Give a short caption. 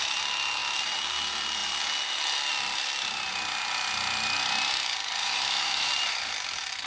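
Electric fillet knife running steadily as it cuts a fillet from a sucker, a continuous buzz with a high motor whine that wavers slightly in pitch.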